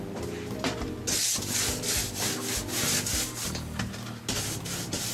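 A paintbrush scrubbing thinned latex paint onto a plaster scenery surface in quick, repeated scratchy strokes.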